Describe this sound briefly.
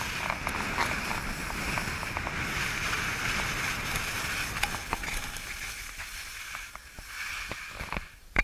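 Skis sliding and carving over snow during a downhill run, with wind rushing over the microphone.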